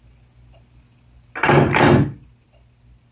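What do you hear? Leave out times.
Pool balls clacking together and the cue striking the cue ball in scattered sharp knocks.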